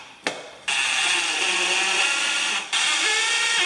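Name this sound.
power drill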